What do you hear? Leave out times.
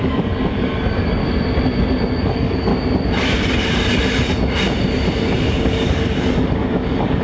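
Electric passenger train moving through a station.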